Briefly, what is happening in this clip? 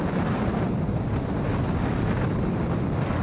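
Wind buffeting a GoPro's microphone during a downhill ski run, a loud low rumble with irregular gusty rushes, mixed with skis hissing and scraping over groomed snow.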